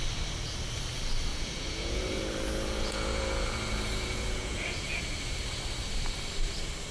北113東眼產業道路, Sanxia Dist., New Taipei City - birds
traffic sound, birds sound, frog
Sanxia District, New Taipei City, Taiwan